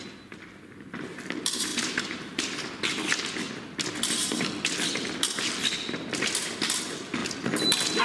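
Épée fencers' rapid footwork: a fast, uneven run of sharp stamps and taps on the metal piste during the bout. About seven and a half seconds in, the electric scoring machine gives a long, steady high beep, registering a touch, with voices over it.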